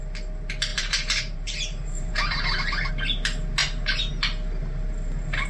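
Pet budgerigars chirping in short, separate calls, with a longer run of warbling chatter near the middle.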